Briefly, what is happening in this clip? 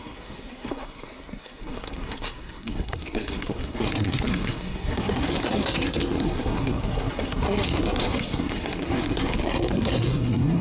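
Mountain bike riding down a dirt downhill trail: a rushing rumble of wind and tyres, with the bike rattling and sharp knocks over bumps.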